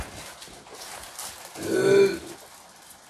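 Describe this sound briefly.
Silk saree fabric rustling as it is lifted and unfolded on a counter.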